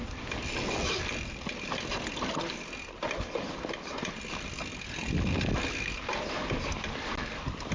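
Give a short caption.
Hardtail mountain bike ridden over a rough dirt trail: tyres rolling, with the chain and frame clattering and rattling over bumps.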